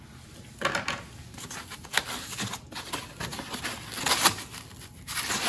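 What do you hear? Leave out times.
Packaging being handled: a hand rummaging in a figure box and lifting out an inner packaging insert, with irregular rustling, scraping and light knocks.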